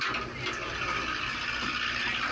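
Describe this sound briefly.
Seawater washing and sloshing against a fishing boat's hull over the steady low hum of its engine.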